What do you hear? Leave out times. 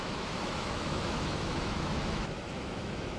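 Breaking ocean surf.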